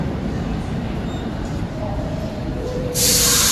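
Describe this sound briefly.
New York City subway trains rumbling in an underground station.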